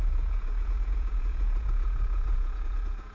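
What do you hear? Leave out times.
Off-road motorcycle engine running at low trail speed, with a heavy low rumble on the microphone.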